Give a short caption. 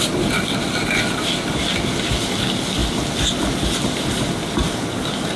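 Silicone whisk stirring eggs and sugar in a glass bowl over a pan of hot water.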